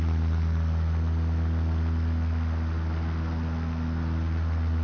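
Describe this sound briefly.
Goodyear airship's engine and propeller heard from inside the gondola in flight: a steady low drone that holds one pitch.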